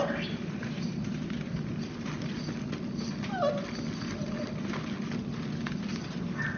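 Puppies giving a couple of short falling yelps, one near the start and another a little under three and a half seconds in, over a steady low hum.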